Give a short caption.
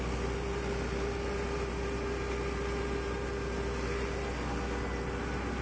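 Combine harvester working in a rice field, heard from on board: its engine and threshing machinery make a loud, steady drone with a constant hum.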